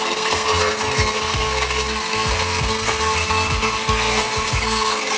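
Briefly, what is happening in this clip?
Countertop blender running steadily with a constant motor hum, blending boiled beetroot and carrot in their cooking water.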